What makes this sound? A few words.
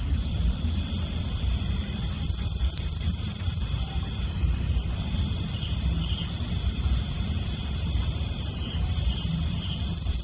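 insect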